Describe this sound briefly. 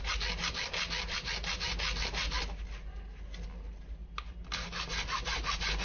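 A hand tool rasping back and forth on a pipe or fitting in quick, even strokes, in the manner of sawing or filing. A few separate knocks come first.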